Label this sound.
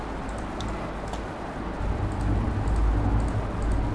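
computer keyboard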